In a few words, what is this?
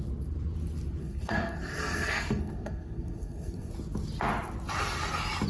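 knife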